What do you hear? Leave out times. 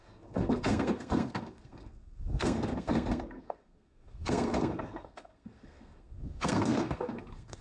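Sledgehammer blows busting up debris.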